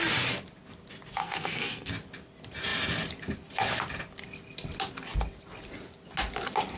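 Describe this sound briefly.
Javan (long-tailed) macaque eating soft food from a plastic bowl: irregular wet chewing and mouth noises with clicks of a plastic spoon on the bowl.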